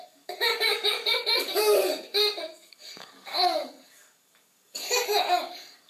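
Toddler laughing in repeated bursts: a long run of laughter in the first half, a short burst past the middle, then after a pause one more bout near the end.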